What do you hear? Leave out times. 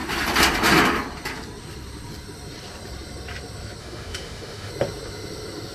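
Cooking sounds at a soup pot.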